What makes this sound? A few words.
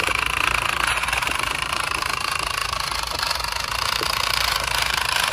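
toy truck motor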